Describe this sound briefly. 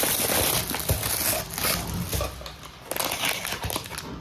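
Plastic packaging crinkling and tearing, with irregular clicks and taps of small pieces being handled, as a toy kitchen set is unboxed.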